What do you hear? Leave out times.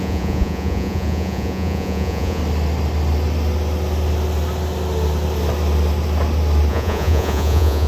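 An engine running steadily with a low drone, with a scattering of knocks and clicks over it.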